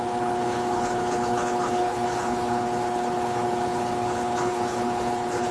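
Steady electrical mains hum from a kitchen appliance: one low buzzing tone with a stack of even overtones, holding level throughout.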